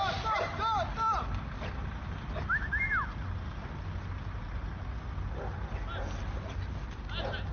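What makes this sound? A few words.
dog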